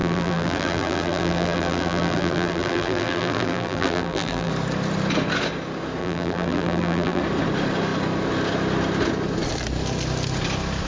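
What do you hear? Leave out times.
Supersplit flywheel log splitter's small gasoline engine running steadily while large log rounds are split. Wood cracks and splinters sharply several times as the ram drives through.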